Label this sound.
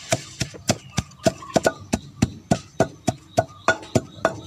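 mortar and pestle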